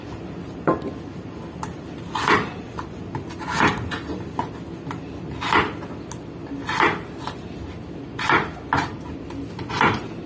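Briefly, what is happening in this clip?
Kitchen knife slicing a peeled carrot into chunks on a cutting board.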